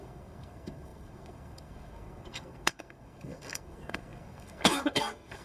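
Unicycle pedal being loosened from its crank with a pedal spanner: a single sharp metallic click about two and a half seconds in, then a few faint knocks. Near the end comes a short cough.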